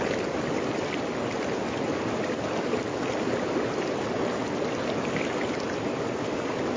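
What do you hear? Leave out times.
A fast-flowing river rushing over rocks: a steady, even roar of water with small splashes flecked through it.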